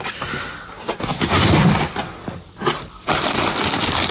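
Rummaging through a cardboard box: rustling, crinkling and small knocks from the packing and its contents, getting busier and louder after about three seconds.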